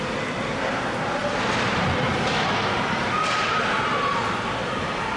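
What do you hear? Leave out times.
Ice hockey game ambience in an echoing indoor rink: skate blades scraping on the ice.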